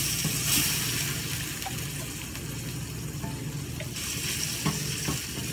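Pounded herb paste of lemongrass, galangal and lime leaf sizzling in hot oil in a stainless steel pan while a wooden spatula stirs it. Near the end come a few light knocks of the spatula against the pan.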